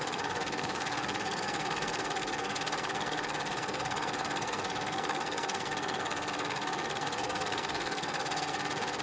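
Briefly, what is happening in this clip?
8 mm film projector running: a steady mechanical whirring with a constant hum.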